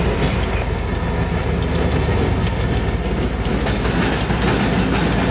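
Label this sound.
freight train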